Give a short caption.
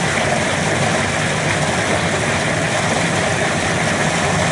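Water pouring steadily from a curved metal spout water feature into a swimming pool, an even, unbroken splashing.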